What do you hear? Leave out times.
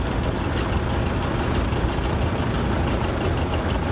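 Vintage farm tractor engines running steadily at low speed as tractors drive past in a line.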